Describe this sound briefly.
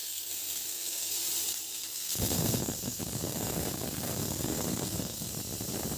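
Garlic cloves sizzling in hot oil in a metal pan, a steady hiss.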